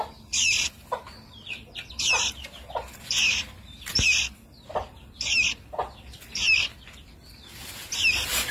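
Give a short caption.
A fledgling songbird calling: more than a dozen short, high chirps that sweep downward, in two runs.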